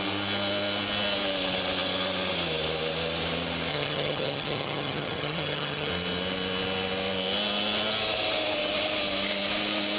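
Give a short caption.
Pocketbike's small two-stroke engine heard from on board, buzzing without a break.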